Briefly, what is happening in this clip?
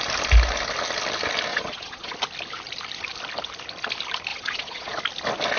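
Water pouring in a stream from a pipe onto rocks and splashing over a hand, in loud stretches that start and stop abruptly.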